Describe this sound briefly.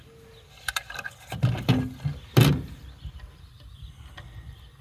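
Handling knocks and clicks from a metal line extender housing and its 90-degree connector fitting being worked by hand on a table: a few light clicks.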